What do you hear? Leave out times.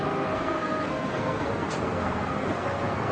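Tractor engines running steadily.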